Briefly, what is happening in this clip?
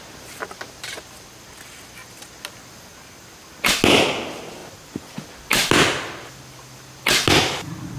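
Bamboo-and-sinew composite bow shot again and again.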